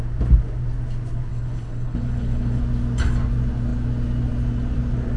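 Kitchen utensil sounds as syrup is strained through a metal sieve into a bowl: a knock about half a second in and a light clink about three seconds in. A low steady hum runs underneath, and a second steady appliance hum joins about two seconds in.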